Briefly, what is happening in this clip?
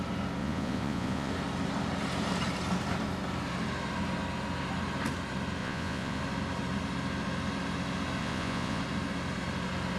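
Diesel engines of Cat hydraulic excavators running steadily during demolition, with crashes and scraping of brick and debris as a masonry wall is torn down; several crashes.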